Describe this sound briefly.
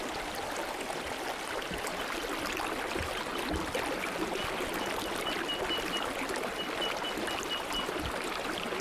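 Small stream of water trickling and gurgling steadily over rocks into a pool.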